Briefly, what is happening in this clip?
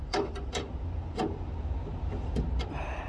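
Socket ratchet clicking in short, irregular runs as it is worked back and forth, tightening radiator mounting bolts. A low, steady rumble runs underneath.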